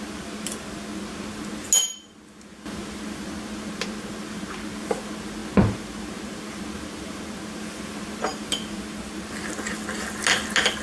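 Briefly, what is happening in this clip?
Metal spoons clinking and scraping against small bowls as seasonings are measured and stirred together.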